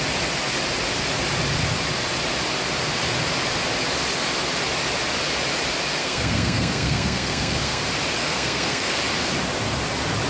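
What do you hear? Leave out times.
Heavy tropical downpour: a steady, even hiss of rain pouring on foliage and a sheet-metal roof. Low rumbles of thunder come and go underneath.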